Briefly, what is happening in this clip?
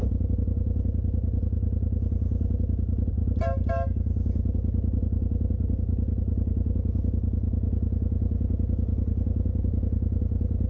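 Polaris RZR side-by-side engine running at a low, steady speed as the machine crawls along a trail, heard from the cab.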